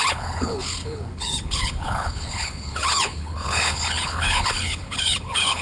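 Parrots squawking and chirping over one another, with a sharp screech right at the start and a long falling squawk about three seconds in.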